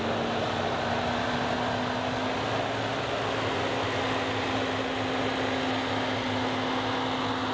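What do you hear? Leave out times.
Heavy 8x8 trial trucks' diesel engines running under load on a rough off-road course.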